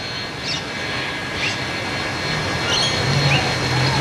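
Birds chirping in short rising calls, while a low rumble from the approaching BB18¼ class steam locomotive grows from a little past halfway and becomes the loudest sound.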